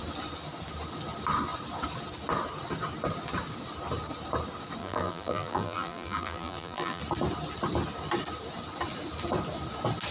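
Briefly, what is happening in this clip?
Chopped onion and garlic sizzling steadily in hot oil in a frying pan.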